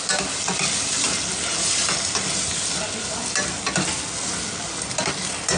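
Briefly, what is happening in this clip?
Chicken pieces frying in a stainless steel pan on a gas hob: a steady sizzle, with a metal spoon scraping and knocking against the pan as it is stirred.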